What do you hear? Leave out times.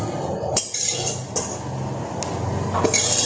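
Fried mushrooms being spooned into a pan of curry: a spoon clinks and scrapes against a bowl and the pan a few times over a steady rushing background.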